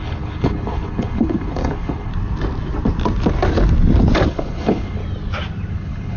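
Handling noise from a cardboard craft-kit box being held, turned over and set back on a folding table: scattered light taps and clicks, with a brief low rumble on the microphone about four seconds in.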